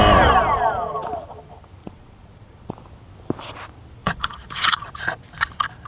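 DJI Phantom quadcopter's motors and propellers winding down after landing, the loud whine falling in pitch and fading out over about two seconds. Then a few scattered clicks and scrapes follow, coming more often in the last couple of seconds.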